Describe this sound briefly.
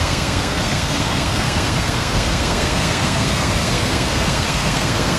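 Small creek waterfall, about 10 to 15 feet wide, with water falling and rushing in a loud, steady, unbroken wash, running strong after recent rain.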